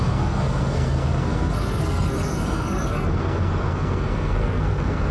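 Steady street traffic noise, a continuous low rumble of car engines.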